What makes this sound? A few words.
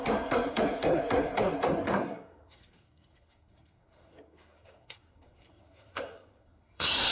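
hammer and chisel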